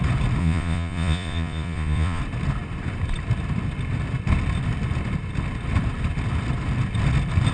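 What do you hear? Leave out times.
Honda Forza 125 scooter riding along, its single-cylinder engine running under a steady low rumble of wind on the microphone.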